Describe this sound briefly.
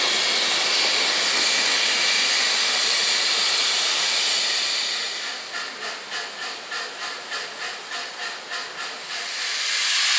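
Steam hissing from the standing LMS Princess Coronation class Pacific 46233 Duchess of Sutherland.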